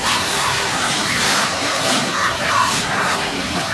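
Beach ambience: a steady rushing noise of wind and surf, with voices of other people talking in the background.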